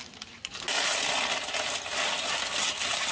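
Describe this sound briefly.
Aluminium foil crinkling and tearing in irregular bursts with pauses as a foil-wrapped roasted cow's head is unwrapped and handled.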